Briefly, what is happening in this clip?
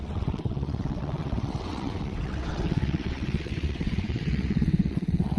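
Boat motor running steadily, with a low hum under a rushing haze of water and wind noise.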